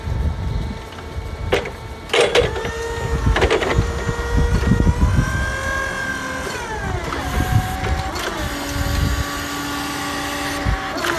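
Clark electric forklift's electric motors whining as it drives, several steady tones that slide down in pitch around the middle and then hold. A few sharp clicks come about one and a half to two and a half seconds in.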